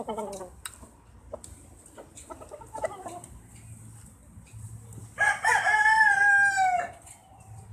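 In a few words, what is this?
rooster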